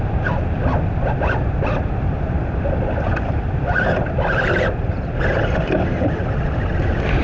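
Dry leaves and twigs crackling and rustling under the tires of an RC crawler truck as it climbs over a mossy log, thickest in the middle with one sharper snap about five and a half seconds in, over a steady low rumble of wind on the microphone.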